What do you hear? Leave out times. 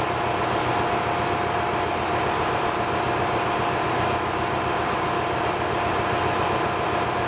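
Marine diesel engine running steadily, a loud, unbroken drone with a steady high whine over it, the mixed noise of a ship's engine room.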